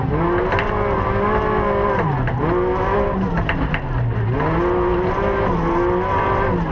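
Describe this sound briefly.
Rally car engine heard from inside the cockpit, running hard.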